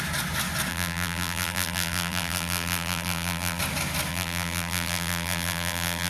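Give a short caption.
Diesel-electric locomotive's engine running with a steady low throb as the train moves slowly past.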